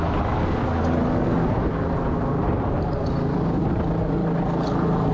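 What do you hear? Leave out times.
Helicopter hovering close overhead, its rotor and engine running loud and steady.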